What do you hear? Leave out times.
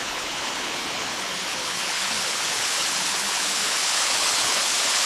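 Tall waterfall pouring down a rock face into a shallow pool.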